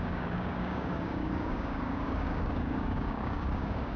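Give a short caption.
Emergency vehicle siren sounding a rapid yelp.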